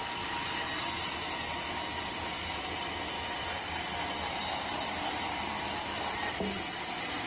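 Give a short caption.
Homemade sawmill cutting along a teak log: a steady, loud run of the saw blade through the wood, with a faint steady whine and two sharp knocks along the way.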